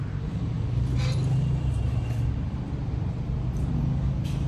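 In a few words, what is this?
cat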